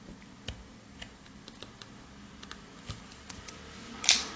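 Scattered small plastic clicks and ticks as a precision screwdriver pries the end cap off a Samsung T7 Shield portable SSD, with a louder snap a little past four seconds in as the cap works free of its seal.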